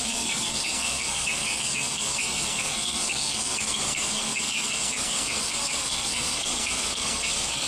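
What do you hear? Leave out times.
Outdoor nature ambience: bird calls over a steady hiss.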